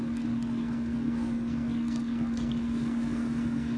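A steady machine hum holding one constant low pitch, with a hiss behind it.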